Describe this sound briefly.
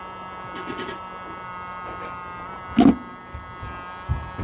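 Homemade hot air soldering gun running.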